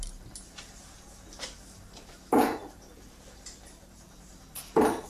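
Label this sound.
darts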